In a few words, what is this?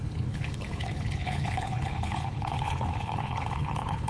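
pouring liquid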